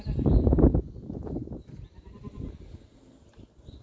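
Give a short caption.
A ewe in labour, giving a series of short, low bleats and groans.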